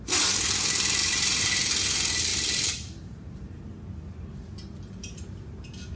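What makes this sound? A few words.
compressed air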